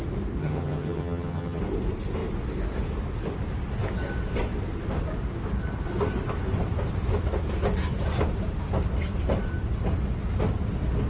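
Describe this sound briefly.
A long escalator running.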